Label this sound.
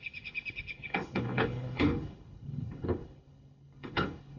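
tailgate cable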